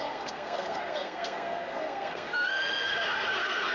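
A horse whinnying: one long call that starts about two and a half seconds in, holds a high pitch and then quavers, over a low murmur of voices.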